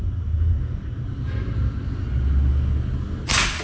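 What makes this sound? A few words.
air rifle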